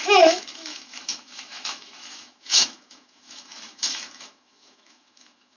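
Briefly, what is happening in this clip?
Wrapping paper crackling and tearing as a small present is unwrapped.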